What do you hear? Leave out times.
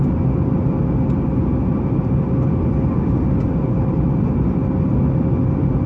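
Steady cabin noise inside a Boeing 737-9 MAX: the deep, even rumble and rush of its CFM LEAP-1B engines and the airflow, with a faint steady tone running through it.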